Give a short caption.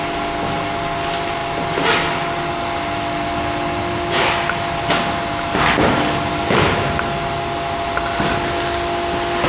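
Irregular knocks and clicks of a door being handled.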